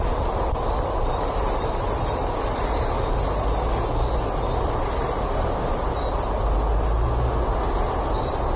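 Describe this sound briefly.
Outdoor ambience: a steady low rumble and hiss.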